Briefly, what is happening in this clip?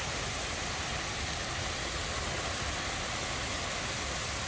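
Torrential rain pouring down in a heavy thunderstorm: a dense, steady hiss that holds at one level throughout.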